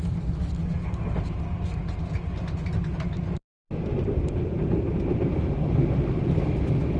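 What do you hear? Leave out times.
Steady low rumble of an XPT passenger train carriage running along the line, heard from inside the cabin.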